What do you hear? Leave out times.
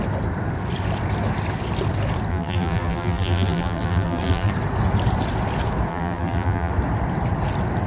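Small waves lapping and sloshing against a boat's hull on calm sea, with a steady low rumble underneath and light splashes throughout.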